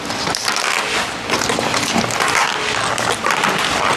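The old vinyl soft top and plastic window of a Geo Tracker being torn off by hand: irregular ripping and crackling of brittle material, one pull after another.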